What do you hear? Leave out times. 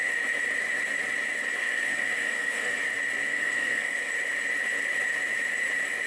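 Metal lathe running while boring out the bearing bore of a tractor steering arm, with a steady high-pitched squeal over the machine's running noise.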